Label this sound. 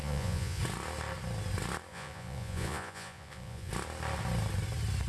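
motorcycle exhaust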